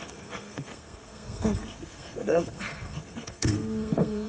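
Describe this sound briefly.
Honeybees buzzing in a steady hum over an open hive full of frames, broken by a string of sharp knocks and clicks.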